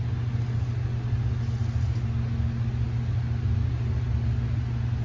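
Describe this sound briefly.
Steady low mechanical hum with an even, unchanging pitch.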